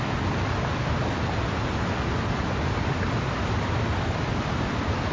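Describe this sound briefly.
Steady rushing background noise, strongest in the low end, with no distinct events.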